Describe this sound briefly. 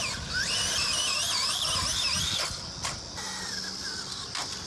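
Electric RC trophy truck driving.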